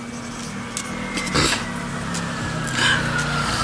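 Motor vehicle noise heard from inside a car: a steady low hum that swells slowly, with a faint whine falling in pitch.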